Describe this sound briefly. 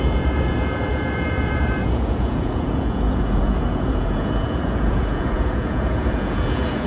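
Outdoor downtown city noise: a steady low rumble of traffic heard from high above the street.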